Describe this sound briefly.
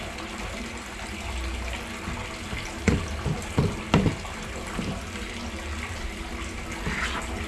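Stone pestle mashing tofu in a plastic bowl: a few sharp knocks of the pestle against the bowl.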